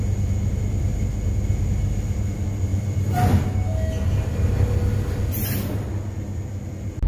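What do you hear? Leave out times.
Passenger lift running in its shaft, heard through closed landing doors.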